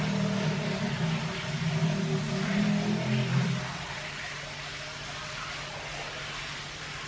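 Steady machinery hum with a hiss, as of glasshouse ventilation fans. The hum is louder and fuller in the first half, then drops suddenly about three and a half seconds in to a quieter, even drone.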